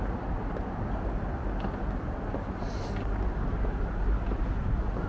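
Steady low rumble of urban background noise, with a brief faint hiss about three seconds in.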